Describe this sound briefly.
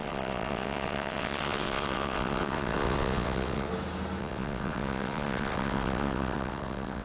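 City street traffic ambience: cars and heavier vehicles passing.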